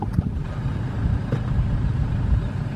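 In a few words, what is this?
vehicle engine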